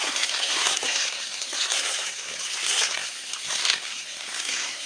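Small waves lapping at a lakeshore: a noisy wash that swells and fades about once a second.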